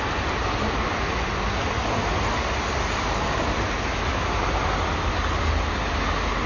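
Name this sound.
vehicle noise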